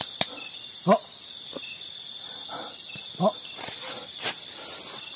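Steady night chirring of crickets. Over it, a man gives two short rising cries, about one and three seconds in, and there are a few light clicks near the start.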